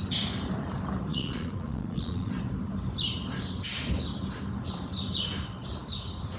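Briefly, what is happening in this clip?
House sparrows chirping in short, irregular calls, some louder than others, over a steady high-pitched insect drone.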